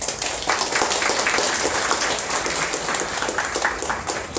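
Audience applauding: many hands clapping at once in a dense patter that stops near the end.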